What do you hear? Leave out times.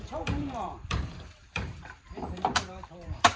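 Irregular sharp wooden knocks as crossbeams are fitted into the posts of a traditional timber house frame, mixed with workers' voices calling to one another.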